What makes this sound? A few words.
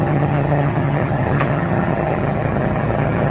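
wood chipper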